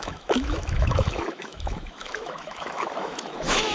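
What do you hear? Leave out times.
Water splashing and sloshing around a float tube as it moves on the pond, mixed with irregular knocks of handling.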